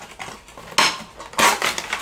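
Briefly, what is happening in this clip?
A trading-card blaster box and its card packs being torn open and handled: crinkling, rustling and tearing.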